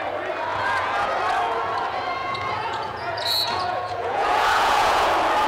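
Basketball being dribbled on a hardwood court under the murmur of crowd voices, with a brief high note about three seconds in and the crowd noise swelling louder over the last second and a half.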